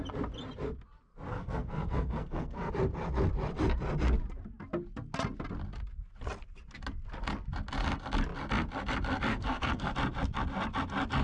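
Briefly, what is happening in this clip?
Hand saw cutting through a wooden plank.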